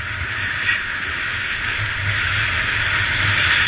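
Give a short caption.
Skis hissing and scraping over packed snow during a downhill run, with a low wind rumble on the microphone.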